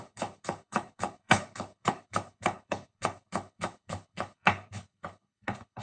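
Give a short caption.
Kitchen knife chopping shallots and garlic on a wooden cutting board.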